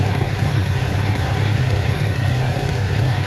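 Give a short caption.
Motorcycle engine idling.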